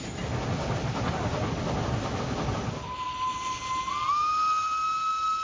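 Steam whistle of a Rigi Railway vertical-boiler steam locomotive, coming in about halfway through as one held note that steps up slightly in pitch a second later. Before it there is a few seconds of rough rushing noise.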